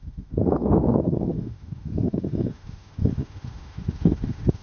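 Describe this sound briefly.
Hand digging in loose soil: a digging fork driven into the ground under a boot and levered.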